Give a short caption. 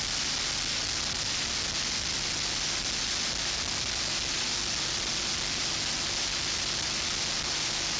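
1960 AJS 650 parallel-twin motorcycle engine running on the move.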